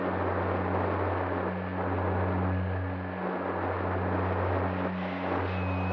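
Onboard sound of a Bixler 3 RC plane in flight: its Turnigy Aerodrive SK3 1500kv brushless outrunner motor and propeller running steadily, under a constant rush of wind on the camera's microphone. The hum dips briefly a couple of times, and a faint thin whine comes in near the end.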